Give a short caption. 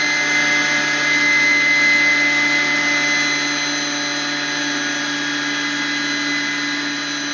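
Model jet turbine's rotor whining steadily in its cool-down cycle.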